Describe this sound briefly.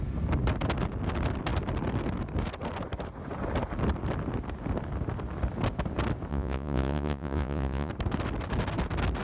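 Strong wind buffeting the microphone in irregular gusts aboard a small open center-console motorboat under way, a loud, dense rumble that buries the boat's motor.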